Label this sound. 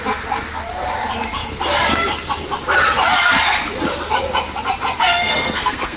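chicken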